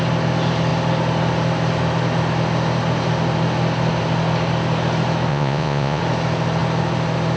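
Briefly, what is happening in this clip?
A steady, low engine drone that runs unchanged throughout.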